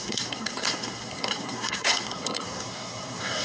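A few quiet, sparse clicks and taps of a small screwdriver working the mounting screws out of the side of a 2.5-inch laptop hard drive, the sharpest click about one and a half seconds in.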